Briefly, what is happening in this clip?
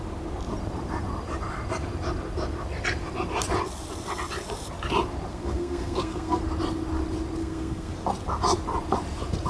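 Two dogs play-wrestling on grass, a Berger Picard puppy and a larger black dog, panting.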